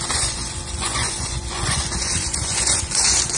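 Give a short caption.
Pink tissue paper crinkling, rustling and tearing as it is pulled off a wrapped package by hand, in a dense run of irregular crackles.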